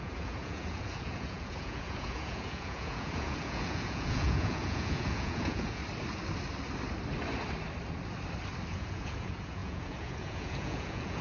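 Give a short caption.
Small sea waves washing against shore rocks in a steady wash.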